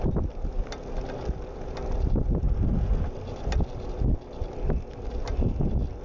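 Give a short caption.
Wind rushing over the microphone of a moving bicycle, in gusts, with tyre noise on the paved path and scattered light knocks and rattles from the bike.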